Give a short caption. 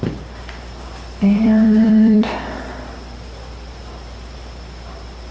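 Mostly quiet room tone with a few faint light clicks as a small wooden piece and a mechanical pencil are handled.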